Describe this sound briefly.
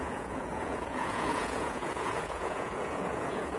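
R68A subway train pulling out of the station, its cars and wheels running past on the rails.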